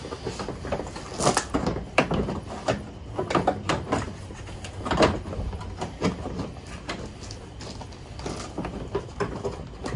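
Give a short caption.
Plastic headlight assembly being handled and slid into place in a car's front end: irregular knocks, clicks and scraping of plastic on plastic.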